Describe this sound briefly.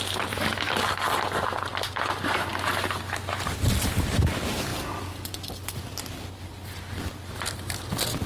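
A fabric blood pressure cuff being wrapped around an upper arm and handled.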